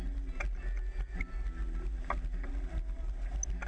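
Wind buffeting the microphone and water rushing along the hull of an O'Day 25 sailboat heeled under sail at about 6 to 7 knots, a steady heavy rumble with a few sharp knocks and slaps.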